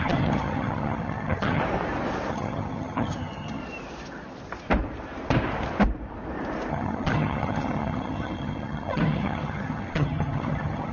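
Aerial fireworks shells bursting overhead: about a dozen sharp booms at uneven intervals, a few in quick pairs, each trailing off in an echoing rumble.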